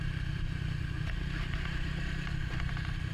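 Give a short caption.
Orcal Astor 125 motorcycle engine running under way.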